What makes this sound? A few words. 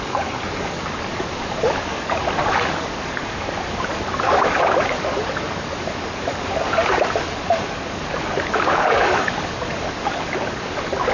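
water splashing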